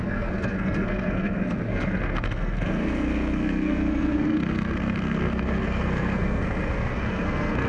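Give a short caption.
Small engine of a go-kart running loudly under way, heard up close with tyre and road noise.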